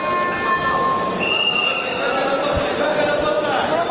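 Voices and calls echoing in a large sports hall, with a couple of dull thumps late on, typical of feet stepping on a wrestling mat.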